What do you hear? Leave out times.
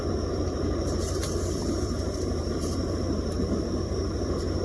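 A steady low rumbling drone, with a faint steady high whine above it.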